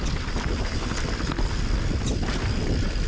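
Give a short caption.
Wind buffeting the microphone, with tyre and trail noise, as a mountain bike descends a bike-park trail.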